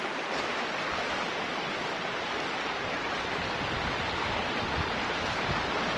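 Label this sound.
flowing water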